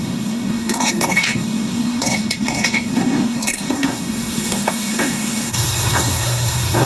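Wooden spatula stirring and scraping a thick vegetable mash in a cast iron skillet while it sizzles on the heat. Sharp knocks and scrapes come through the first few seconds, then a steadier sizzle with the stirring.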